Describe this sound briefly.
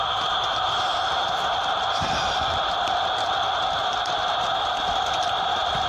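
RadioShack handheld CB radio on channel 34 giving out a steady static hiss through its small speaker, with no station answering the call.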